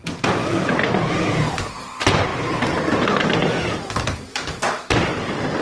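Skateboard riding a mini ramp: the steady rumble of the wheels rolling, broken by several sharp clacks as the board and trucks hit the ramp and coping.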